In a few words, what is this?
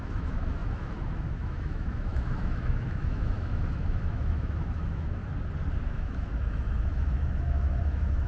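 traffic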